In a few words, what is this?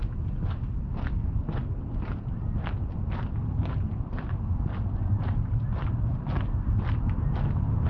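footsteps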